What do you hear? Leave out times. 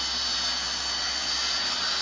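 Circular saw running through a sheet of plywood, a steady loud cut with a high motor whine.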